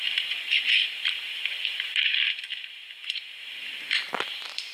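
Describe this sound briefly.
Clear slime being squeezed and poked by fingers, giving a run of sharp clicks and pops.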